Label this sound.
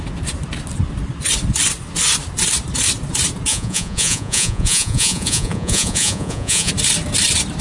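rake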